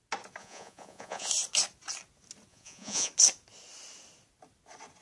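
Small plastic toy figures and accessories being handled and moved about: irregular clicks, taps and scraping of plastic, with a couple of louder rustling bursts.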